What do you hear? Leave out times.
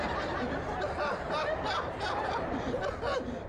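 A man laughing in long runs of quick, chuckling snickers that go on without a break.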